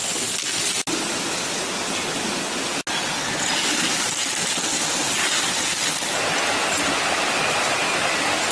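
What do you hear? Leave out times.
A stream running over rocks, a steady rush of water.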